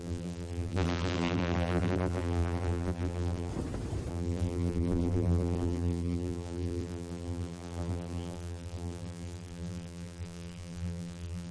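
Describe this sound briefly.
Thunderstorm.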